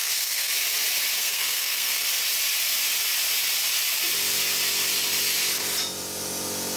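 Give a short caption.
Air plasma cutter cutting through 5 mm steel plate at 50 amps on 220 volts. A low machine hum comes first.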